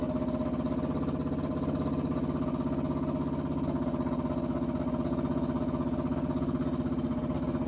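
Honda CB250 motorcycle engine idling steadily at an even, unchanging speed.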